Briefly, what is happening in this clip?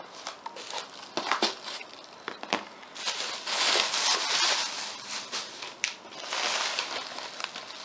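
Scissors cutting through a corrugated cardboard box flap in a few separate snips.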